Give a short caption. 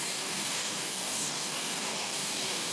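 Ring of gas burners around a glass-blowing mold, the flames rushing in a loud, steady hiss, with a faint steady hum underneath.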